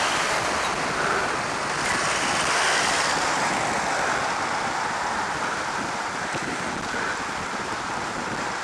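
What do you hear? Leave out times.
Wind rushing over the microphone of a moving bicycle, mixed with road traffic noise.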